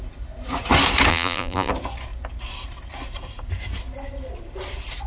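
A sheet of paper rustling as it is lifted and shifted over a tablet, loudest a second or two in, then faint pen strokes scratching on the paper.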